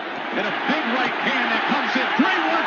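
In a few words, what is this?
crowd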